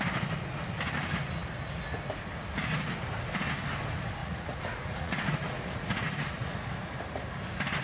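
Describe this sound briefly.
Freight train cars rolling past: a steady heavy rumble with regular clickety-clack of the wheels.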